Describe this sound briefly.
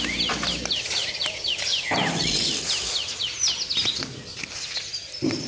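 Birds calling.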